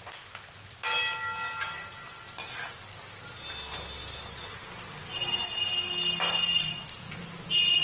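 Split chickpeas (chana dal) shallow-frying in a little mustard oil in a steel wok on low heat, with a steady sizzle. A perforated steel skimmer stirs them, knocking and scraping against the wok with ringing metallic tones, loudest about a second in and again near the end.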